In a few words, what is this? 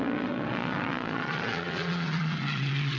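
RC airplane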